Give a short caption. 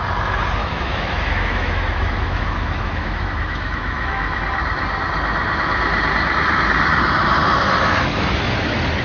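Trucks driving past in a convoy, engines rumbling and swelling as each one goes by, with horns tooting.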